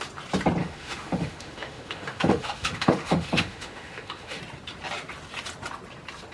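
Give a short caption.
Goats biting into and chewing apples held out by hand.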